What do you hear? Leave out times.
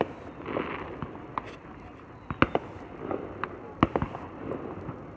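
Fireworks going off.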